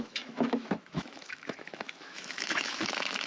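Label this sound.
pouring water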